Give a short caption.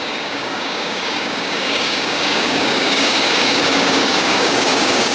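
JR Freight EF65 electric locomotive hauling a container freight train through a station, its running noise a steady rumble that grows louder as it approaches and draws level.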